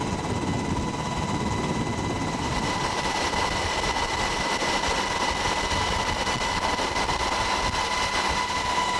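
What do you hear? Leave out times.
UH-60 Black Hawk helicopter in flight, heard from its open cabin door.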